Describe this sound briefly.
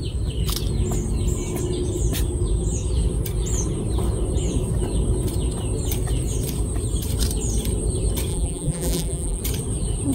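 Birds chirping in many short, quick, high calls over a steady low rumble, with a thin high whine that comes and goes.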